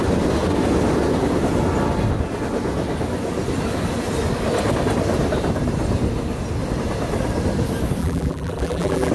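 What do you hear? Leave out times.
Freight train's covered hoppers and tank cars rolling past close by, a steady rumble with the clatter of steel wheels on the rails.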